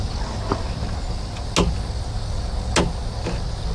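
Two short, sharp clicks about a second and a quarter apart, with a fainter click before them, over a faint low rumble.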